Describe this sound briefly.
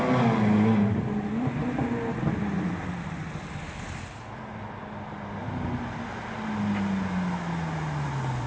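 Ferrari California's V8 accelerating and easing off several times, its engine note climbing in pitch, dropping back and climbing again.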